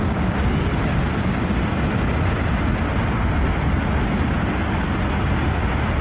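Steady road and wind noise of a small Fiat Uno car driving at speed, heard from inside the car, with a heavy low rumble and the engine running underneath.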